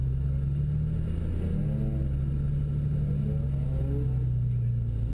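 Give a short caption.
Porsche 964 Carrera 2's air-cooled flat-six heard from inside the cabin, running at idle.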